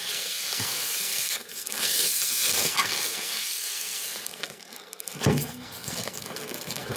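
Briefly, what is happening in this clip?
Clear plastic wrap crinkling and rustling while the foam-capped packing is handled around a heavy PC case.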